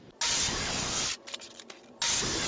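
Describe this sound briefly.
Table saw cutting a sheet of clear acrylic.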